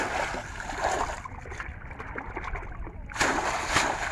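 Water splashing and sloshing as a bamboo shrimp trap is swished back and forth through shallow river water. The splashing comes in two bouts, the second starting about three seconds in.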